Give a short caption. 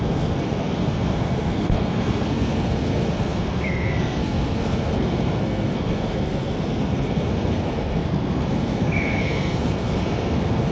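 Mountain river flowing with a steady rush.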